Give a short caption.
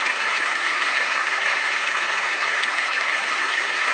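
A 1993 Ford F-350's 7.3-litre IDI diesel engine idling steadily while it warms up after a cold start.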